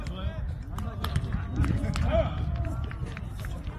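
Several men's voices calling and chatting across an open outdoor court, not close to the microphone, with a few scattered sharp knocks.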